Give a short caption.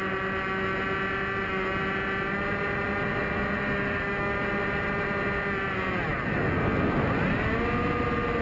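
Electric motor and propeller of a HobbyZone Delta Ray RC plane, heard from a camera on the airframe, running as a steady whine.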